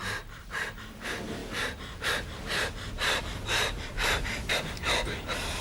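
A woman breathing hard in quick, regular breaths, about two a second.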